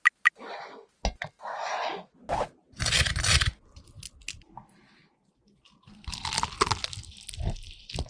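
Crunchy fried chicken with a beer-flour batter being bitten and chewed close to the microphone: crisp crackling bursts about three seconds in, then a longer stretch of crunching chewing from about six seconds on. There are softer squishy sounds before the first bite.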